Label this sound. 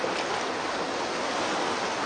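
water and wind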